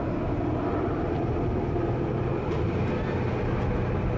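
A moving car's engine and road noise, steady, heard from inside the car.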